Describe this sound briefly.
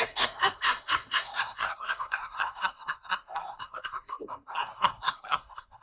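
A man laughing loudly and at length in rapid, evenly spaced 'ha-ha' pulses.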